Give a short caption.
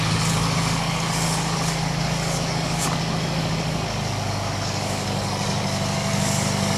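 An engine running steadily.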